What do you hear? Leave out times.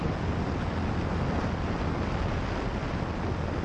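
Single-engine light aircraft's propeller engine running steadily while climbing out after takeoff, heard from a camera mounted outside on the wing, with heavy wind rush over the microphone.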